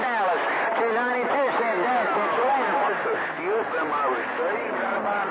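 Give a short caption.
CB radio receiver on channel 28 picking up skip: garbled voices of distant stations talking over one another, cramped into the narrow radio band, with steady heterodyne whistles now and then.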